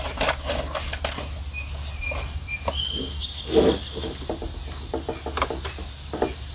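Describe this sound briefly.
Irregular clicks and knocks of a plastic car door trim panel being handled while its little white push-in retaining clips are fitted into their spots.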